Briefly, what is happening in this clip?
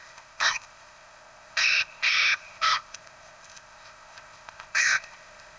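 Crows cawing close to the microphone while competing over food.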